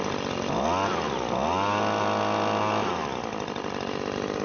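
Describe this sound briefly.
Echo PB-2520 gas leaf blower's two-stroke engine running on its first start with the choke off.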